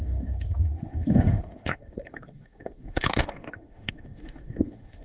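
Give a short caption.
Water sounds heard through an underwater action camera's housing: a steady low rumble of moving water.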